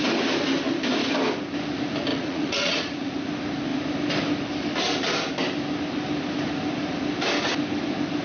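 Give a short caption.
Kitchen clatter.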